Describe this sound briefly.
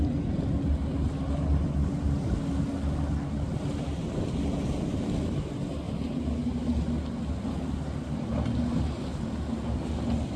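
Motorboat engines running as boats pass at speed: a steady engine drone over a constant low rumble, its pitch drifting up and down as the boats come by.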